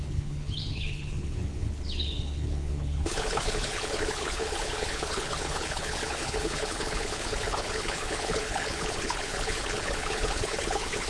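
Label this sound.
stream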